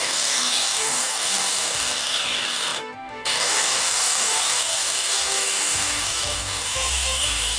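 Handheld Bosch electric circular saw cutting through a plywood sheet, the blade loud through the wood. The cut breaks off briefly about three seconds in, then goes on to the end.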